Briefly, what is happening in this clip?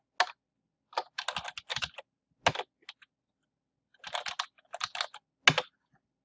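Computer keyboard typing.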